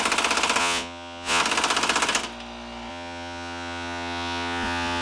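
Pneumatic impact wrench hammering in two bursts, about a second each, as the motor mount bolts are run down and tightened; after that a steady humming tone slowly grows louder.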